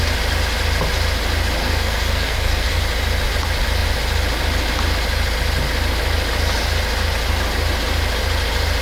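A steady low mechanical hum with an even throb about three times a second, like an idling engine or a running machine, with a few faint ticks.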